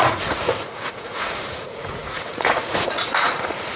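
A few short knocks and clinks of a metal spoon against a glass mixing bowl of raw meatball mixture, one shortly after the start and two near the end, the last the loudest.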